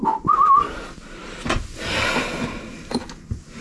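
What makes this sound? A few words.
whistling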